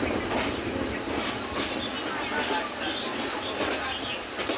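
Indian Railways passenger coach running along the track, heard from inside at the window: a steady rumble and rattle, with a few sharp clacks as the wheels cross rail joints.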